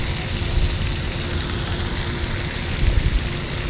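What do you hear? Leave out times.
Wind buffeting the microphone in uneven gusts over a steady background hiss.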